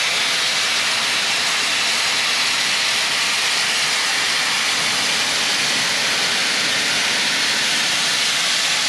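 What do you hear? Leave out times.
NSW 38 class streamlined steam locomotive 3801 hissing loudly and steadily as it rolls slowly past, steam blasting from its open cylinder drain cocks low at the front.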